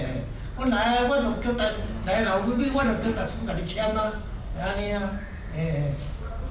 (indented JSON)
{
  "title": "Dadu Station, 台中市大肚區 - At the station platform",
  "date": "2017-02-27 13:06:00",
  "description": "At the station platform, The train passes by",
  "latitude": "24.15",
  "longitude": "120.54",
  "altitude": "12",
  "timezone": "Asia/Taipei"
}